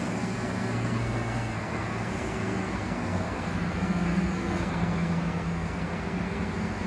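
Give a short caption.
Car engines running at low revs.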